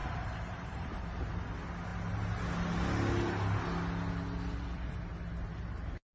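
Highway driving noise: a steady rush of tyre and wind noise with a low engine drone from cars at speed, including a Mercedes G-Class SUV in the next lane. The sound cuts out abruptly near the end.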